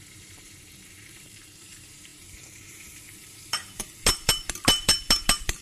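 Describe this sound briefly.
An egg being beaten with a utensil in a ceramic bowl.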